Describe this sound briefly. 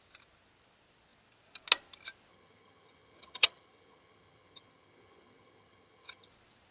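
Hot glue gun trigger clicking.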